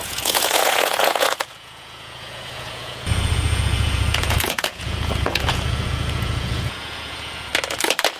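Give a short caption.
A car tyre rolling slowly over a series of objects on asphalt, crushing them one after another with sharp cracks, snaps and crunches, between stretches of low tyre rumble. Among them are hard candy canes and an aluminium drink can.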